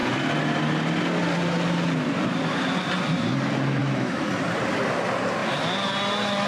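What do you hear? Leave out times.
Off-road 4x4's engine running with its revs rising and falling several times, over a steady rushing noise.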